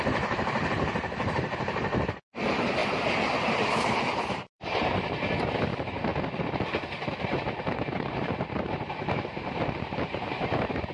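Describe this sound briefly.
Moving passenger train heard from the coach doorway: a steady rumble and rattle of the coach wheels on the rails.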